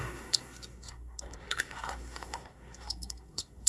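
Hands handling a loose dome tweeter and its red and black wire leads, making scattered small clicks and rustles while connecting it for a test.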